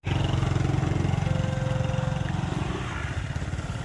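Motor scooter engine running close by at low speed, slowly getting quieter as the scooter moves off.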